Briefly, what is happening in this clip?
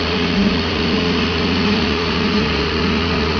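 Volvo excavator's diesel engine running under load as its hydraulics lift a band drain drilling mast upright.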